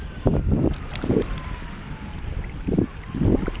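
Wind rumbling on the microphone, with water sloshing in short, irregular surges as a metal detectorist wades and sweeps his detector coil through shallow water.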